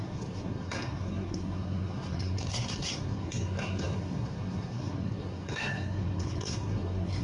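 Light clicks and short scrapes of a steel table knife against ceramic dishes as Oreo biscuits are twisted apart and their cream filling scraped off. The loudest is a single ringing clink of knife on ceramic about six seconds in.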